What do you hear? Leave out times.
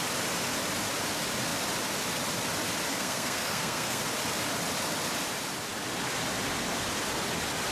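Waterfall and cascading stream.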